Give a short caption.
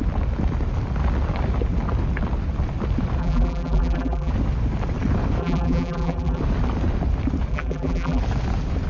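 Volcanic eruption: a steady low rumble from the erupting vent and flowing lava, with scattered sharp crackles and pops.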